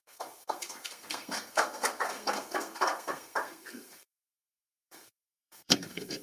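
Scattered hand-clapping from a small audience for about four seconds, dying away, then a single sharp knock about six seconds in.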